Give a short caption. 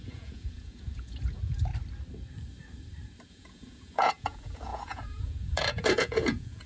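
Hand swishing rice in water in a stainless-steel pot, with water dripping off the fingers.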